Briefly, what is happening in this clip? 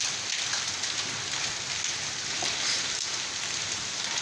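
Heavy rain mixed with hail pelting a concrete courtyard and walls: a steady hiss dotted with many small sharp ticks of hailstones striking.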